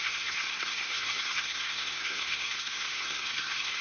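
Water pouring steadily from an outdoor standpipe into a steel pot already full of water, splashing over hands rinsed under the stream: a continuous even gush.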